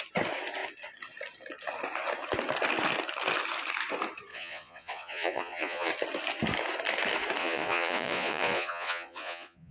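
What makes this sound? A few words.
aluminium foil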